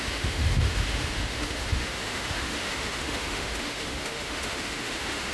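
Steady rain falling, an even hiss of drops, with a brief low rumble about half a second in.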